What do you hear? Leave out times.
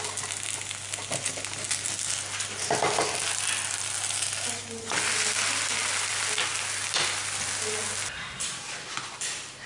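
Thin egg-batter Swiss omelette frying in oil in a pan, a steady sizzle full of small crackles.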